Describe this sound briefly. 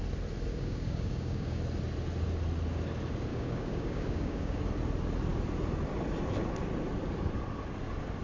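Car driving, with steady engine and road rumble heard from inside the cabin.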